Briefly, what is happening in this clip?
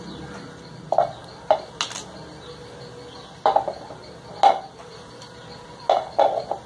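Irregular small plastic clicks and knocks as an electrical switch module and socket module are handled and set against a PVC pipe cap on a tiled floor, about a dozen in all.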